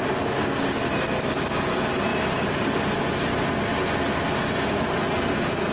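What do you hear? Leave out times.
Heavy diesel earthmoving machinery, a Liebherr 974B hydraulic excavator working with articulated dump trucks, running steadily under load with a continuous engine drone and hum.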